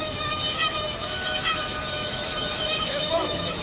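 Anopheles mosquito in flight: a steady, high whine of the wings with many overtones, wavering slightly, which cuts off just before the end as the mosquito settles on skin.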